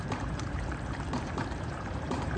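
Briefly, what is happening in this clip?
Spiced meat broth with rice boiling in a steel pot, a steady bubbling, with a few light clicks of a spatula and a glass lid against the pot.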